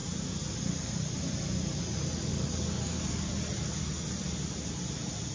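Steady outdoor rushing noise with a low rumble, even throughout and without distinct events.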